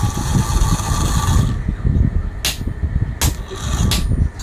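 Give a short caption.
Brass SM32 jackshaft locomotive chassis on test, its 500 rpm 12 V geared motor and 1:54 brass bevel gear drive whining as it runs.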